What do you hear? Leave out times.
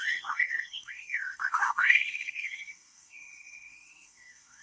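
White-rumped shama (murai batu) singing.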